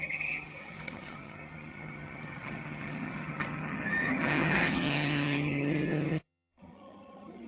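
A Mitsubishi Lancer rally car's engine approaches at speed on gravel, growing steadily louder, with a brief pitch sweep and gravel noise as it passes close by. It then runs loud and steady until it cuts off abruptly. Just under half a second in there is a short, loud, high-pitched call from a voice, and after the cut a more distant engine is heard approaching.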